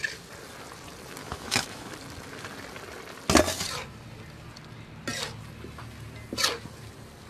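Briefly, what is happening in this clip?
Scallops and vegetables stir-frying in a metal pan: a steady sizzle.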